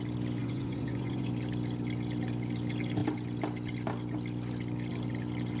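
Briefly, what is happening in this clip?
Aquarium hang-on-back filter running: a steady electric hum from its pump, with water pouring and splashing from its outflow into the tub.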